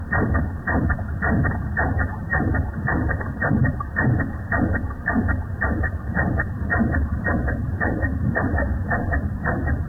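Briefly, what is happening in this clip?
Replica Ernst Plank tripod toy steam engine running steadily under steam, its small oscillating brass cylinder and flywheel making a fast, even clicking beat.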